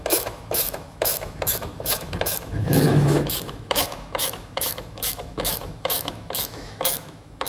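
Ratcheting screwdriver clicking as a screw is driven by hand into a sheet panel, a quick even run of about three clicks a second.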